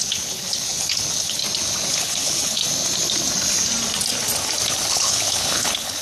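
Batter-coated potato slices deep-frying in hot ghee in a metal wok: a steady bubbling sizzle with frequent small crackles and pops.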